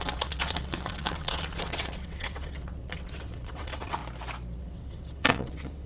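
Crinkling and rustling of plastic embellishment packaging and paper flowers being handled, a quick run of crackles at first that thins out, with one louder rustle about five seconds in.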